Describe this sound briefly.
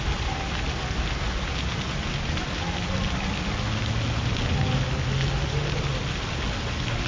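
Indistinct distant voices of an outdoor crowd over a steady rushing hiss.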